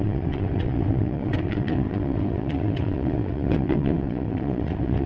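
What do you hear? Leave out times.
Small 0-6-0 well-tank steam locomotive running along 760 mm narrow-gauge track: a steady rumble of wheels on the rails with a hum and scattered sharp clicks throughout.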